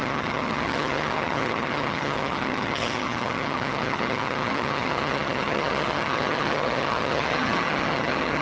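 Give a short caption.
Scania K410 coach's rear-mounted diesel engine running as the double-decker drives away.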